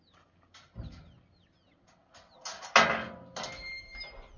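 A loud metallic clatter about two and a half seconds in, with a brief ringing after it, as the pickup truck's steel tailgate panel is lifted and handled. A softer knock comes a little earlier, and small birds chirp throughout.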